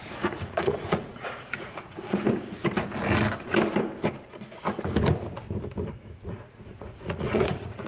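A new engine air filter and the plastic airbox housing being handled and fitted, with irregular hollow plastic knocks and clicks and some rustling between them.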